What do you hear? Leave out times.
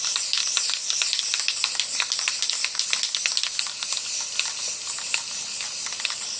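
Aerosol spray paint can (Rust-Oleum American Accents, blue) hissing as paint is sprayed onto canvas.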